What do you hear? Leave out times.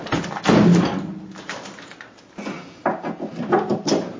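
Irregular knocks, bumps and scraping of an over-the-range microwave being pushed up against its wall mounting plate and the cabinet above by one person, with crinkling of the plastic wrap on its door.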